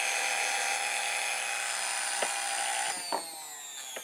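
Freshly rewired Westinghouse sewing machine motor on its first test run, plugged straight into power and spinning at full speed with a steady whine and brush hiss. About three seconds in, the power is cut and the whine falls in pitch as the motor coasts down, with a few light clicks.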